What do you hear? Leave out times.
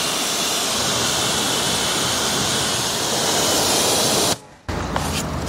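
Wheel foam fizzing on a car wheel: a steady, soft hiss, cut off briefly by a moment of silence late on.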